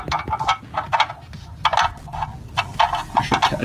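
A metal oil drain plug being spun by hand into the oil pan's threads, giving about a dozen irregular light clicks and ticks, the loudest around two and three seconds in.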